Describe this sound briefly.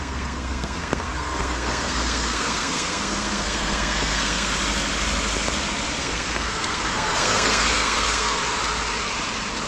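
A car passing on a wet street.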